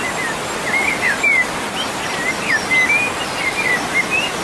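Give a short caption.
Steady hiss of a pot of seafood boiling hard over an open fire.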